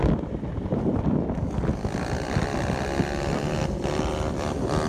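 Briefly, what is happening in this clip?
Wind buffeting the microphone on a moving motorcycle, mixed with a small motorcycle engine running under way.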